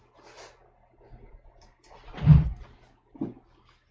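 Small scraping and tapping sounds of a paintbrush mixing watercolour on a palette, with a dull thump about two and a half seconds in, the loudest sound, and a shorter knock near the end, over a faint steady hum.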